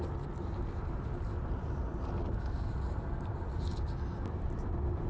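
Steady road rumble and engine hum of a car, heard from inside its cabin.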